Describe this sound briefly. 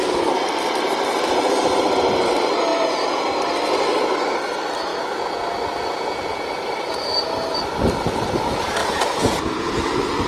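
Radio-controlled scale earthmoving machines working dirt: small electric drive motors and gearboxes whine, rising and falling in pitch. Clattering and crunching of tracks, gravel and stones runs under them.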